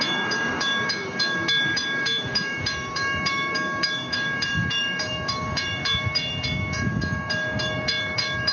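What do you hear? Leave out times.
A Western Cullen Hayes railroad crossing bell starts ringing rapidly as the crossing signals activate, and keeps ringing throughout.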